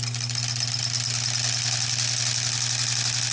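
Electric sewing machine stitching a seam through cotton quilt pieces: it starts just after the beginning, comes up to speed within about half a second, then runs at a fast, even rate of stitches.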